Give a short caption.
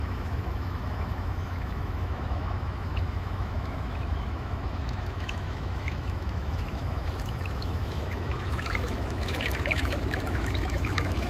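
River water flowing and lapping close to the microphone over a low steady rumble.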